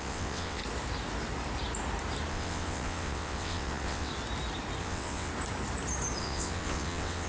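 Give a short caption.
Steady low outdoor rumble, over which small birds give a few faint, high chirps and twitters.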